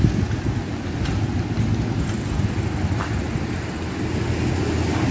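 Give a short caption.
Steady low rumble of city street noise with road traffic.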